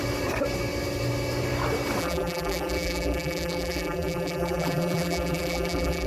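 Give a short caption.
Water sloshing and lapping as swimmers move through a pool, over a steady mechanical hum.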